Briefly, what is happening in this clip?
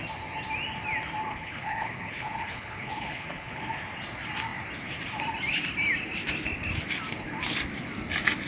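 Steady high-pitched insect drone with scattered bird chirps.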